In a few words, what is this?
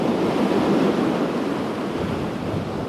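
ocean waves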